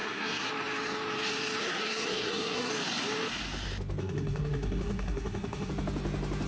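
Steam whistle of the Big Boy 4014 locomotive blowing a steady chord over steam hiss, cutting off about three seconds in. A helicopter's rotor and engine then take over with a low, rhythmic beat.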